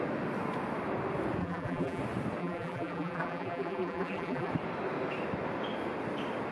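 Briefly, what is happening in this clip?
Steady rumble of trains running through an elevated railway station, with constant city background noise and a faint low hum now and then.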